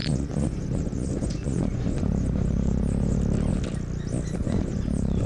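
Forest ambience: a low steady hum under many short, faint, high chirps.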